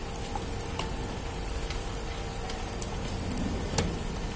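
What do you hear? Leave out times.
Honeycomb (flat wire) metal belt conveyor running: a steady motor hum under irregular light metallic clicks from the belt's cross rods and strips.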